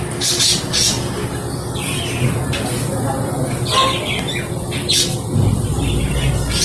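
Birds chirping: short, high calls, a quick run of three about half a second in, then single chirps spread through the rest, over a low steady hum.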